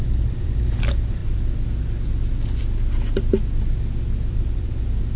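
A steady low hum with a few faint clicks and rustles scattered through it.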